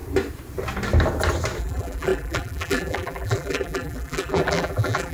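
Irregular small clicks and creaks from a 24 mm manual knockout punch being turned with an Allen wrench, the draw screw pulling the punch through 3 mm aluminium, with a low thump about a second in and a louder click about four and a half seconds in.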